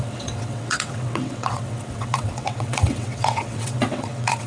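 A utensil scraping and tapping against a plastic Nutribullet blender cup while thick frozen-banana nice cream is scooped out: a scattering of light, irregular clicks and knocks.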